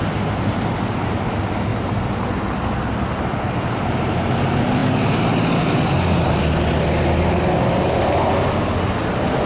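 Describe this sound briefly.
Road traffic at a signalled intersection.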